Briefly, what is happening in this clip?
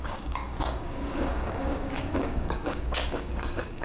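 A person biting and chewing food close to the microphone.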